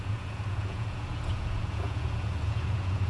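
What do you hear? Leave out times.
Konan Bus route bus approaching slowly, its diesel engine giving a low, steady sound that grows gradually louder as it nears.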